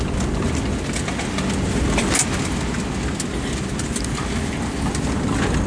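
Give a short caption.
Car running along a wet, rough road, heard from inside the cabin.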